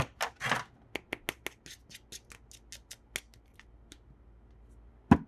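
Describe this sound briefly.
Toy packaging being opened by hand: tearing and crinkling of wrapping in several bursts, with many small sharp clicks and cracks in between.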